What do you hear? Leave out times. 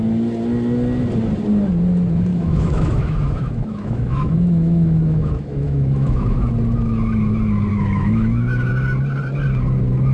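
Opel Astra GSi engine heard from inside the car, revving up and easing off again and again as it is driven hard around a tight track lap.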